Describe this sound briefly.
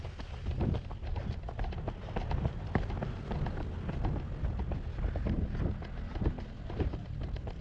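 Running footsteps slapping on pavement in quick succession, over a low rumble of wind buffeting the microphone of a camera carried by a runner.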